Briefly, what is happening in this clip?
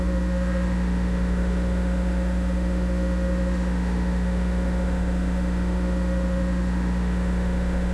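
Steady electrical mains hum: a low buzz with a stack of evenly spaced higher overtones, holding at one level.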